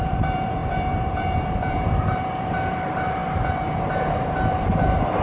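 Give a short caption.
Japanese level-crossing warning bells ringing steadily while a Keio Line commuter train passes.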